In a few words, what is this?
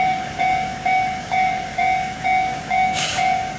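crossing bell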